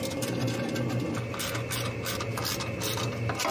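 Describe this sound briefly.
Hand assembly on a motorcycle's electrics: irregular light clicks and taps of plastic and metal parts being handled and snapped together, over a steady workshop hum.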